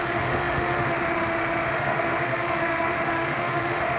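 Dell PowerEdge 1950 rack server's cooling fans running at high speed while the server is still starting up: a steady rush of air with a hum of several steady tones.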